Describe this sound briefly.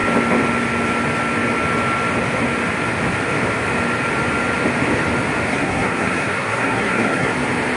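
Interior running noise of a JR 205-series electric commuter car, recorded in a motor car: a steady rumble of wheels on rail with a steady hum and whine from the traction motors, held at one pitch as the train runs at speed.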